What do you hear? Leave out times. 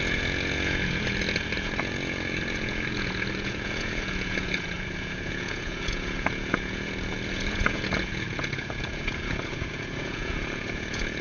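Dirt bike engine running as the bike rides along a dirt track, its revs rising and falling now and then.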